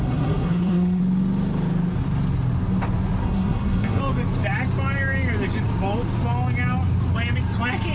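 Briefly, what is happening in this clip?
LS V8 engine of a swapped Mazda RX7, heard from inside the stripped cabin, pulling through the gears: its note climbs in pitch several times and drops back at each shift.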